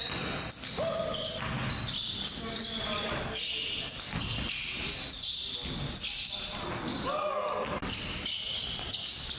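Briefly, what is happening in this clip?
Basketball game sound: a ball bouncing repeatedly on a hardwood gym floor, mixed with players' shouts and calls.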